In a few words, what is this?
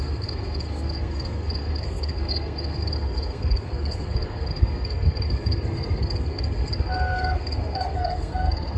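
train horn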